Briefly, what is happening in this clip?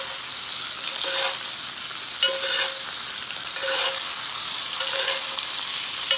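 Strip loin steak sizzling in butter in a cast-iron skillet.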